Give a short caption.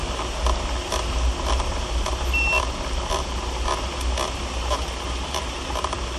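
Steady low rumble of wind and riding noise from a bicycle climbing a steep mountain road.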